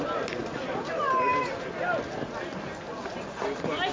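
Indistinct voices calling out across an open ball field, including one drawn-out call that bends in pitch about a second in. A single sharp click sounds about half a second in.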